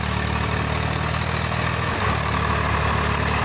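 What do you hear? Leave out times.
Diesel farm tractor engine running steadily under the load of a full trailer, growing louder as the tractor comes closer.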